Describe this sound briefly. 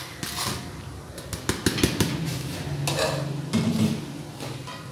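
A metal spoon scooping boiled rice from a plastic colander into an aluminium pot and spreading it.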